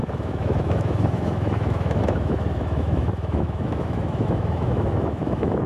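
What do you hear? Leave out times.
Small motorcycle engine running steadily while riding, with wind buffeting the microphone.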